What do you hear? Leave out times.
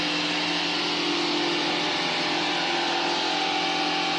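Stainless-steel hammer mill pulverizer running steadily while grinding coffee beans to powder: a constant motor hum with a strong high hiss from the beans being milled.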